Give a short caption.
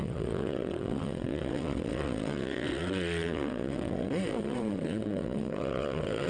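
Motocross bike engine at racing load, its revs rising and falling over and over as the rider accelerates, shifts and backs off around the track. It is loud and close, as heard from a camera riding on the bike or rider.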